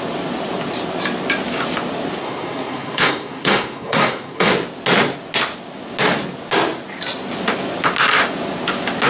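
Claw hammer striking a metal punch to drive out the pin that holds the barrel in the receiver of a Daisy 1903 Springfield replica drill rifle. About eight sharp, ringing metal taps come roughly two a second, followed by a few lighter clicks and knocks near the end.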